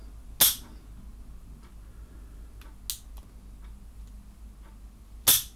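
KJW KC-02 airsoft trigger mechanism, fitted with a RogueWorx steel hammer, sear and Fang trigger, being worked by hand: two sharp metal clicks about five seconds apart, with a fainter, higher click between them.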